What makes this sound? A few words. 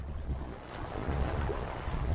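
wind and waves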